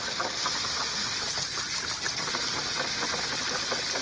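Jet of water spraying and splashing onto a plastic water table, a steady hiss with small irregular splashes.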